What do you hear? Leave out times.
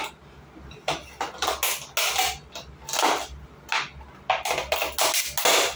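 Thin clear plastic clamshell cake container being handled and opened, its lid giving irregular crackles and clicks.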